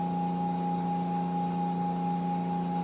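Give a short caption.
Okuma CNC grinder running with its grinding wheel turning: a steady low hum with a steady higher whine over it.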